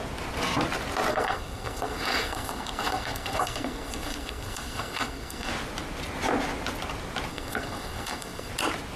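Hands working on a radio-controlled model airplane, tucking in wiring and pressing the wing onto the fuselage: faint, irregular clicks, taps and rustles, with one sharper click about eight and a half seconds in.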